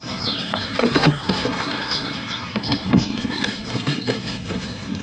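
Plastic drainpipe being handled and fitted up to a roof drain outlet: scattered clicks and knocks, the loudest about half a second in and again about two and a half seconds in, with birds chirping faintly in the background.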